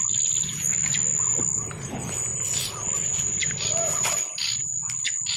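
Insects, crickets, trilling steadily at a high pitch, over rustling and scattered light knocks from hands and feet working in the net and grass.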